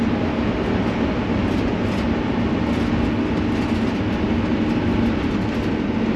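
Steady road and engine drone heard inside the cab of a Ford V10-powered motorhome cruising at highway speed, with an even low hum and no changes.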